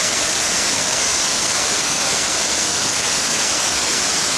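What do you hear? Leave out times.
White water pouring over a rocky river drop: a steady, loud rush that does not change.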